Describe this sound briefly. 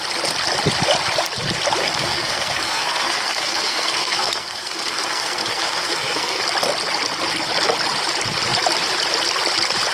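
Water streaming steadily over and through a beaver dam, a constant rushing hiss, with a few short knocks scattered through it.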